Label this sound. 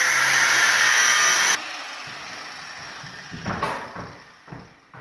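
angle grinder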